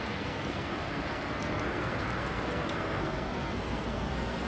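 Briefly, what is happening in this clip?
City tram rolling slowly along street rails: a steady low rumble over general city traffic noise.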